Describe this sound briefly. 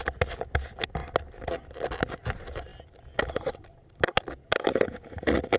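Wind buffeting a boat-mounted camera's microphone, with an orange flag flapping and fluttering close by: a loud, irregular crackling rush with no steady tone.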